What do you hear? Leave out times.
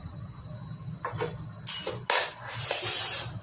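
Metal engine parts of a stripped-down Honda Activa scooter engine being handled and scraped by hand.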